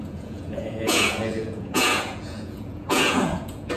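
A man coughing three times, loud sudden coughs about a second apart.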